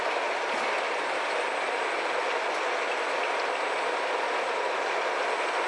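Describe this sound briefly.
Bottling line running: a double-sided labeling machine and chain conveyors carrying plastic water bottles, a steady dense mechanical clatter with a thin steady whine.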